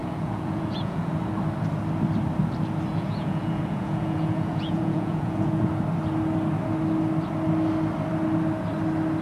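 Marine diesel engines of a container ship and its attending harbour tug running, a steady low drone with a held hum. A few faint bird chirps come through about half a second in and again about four and a half seconds in.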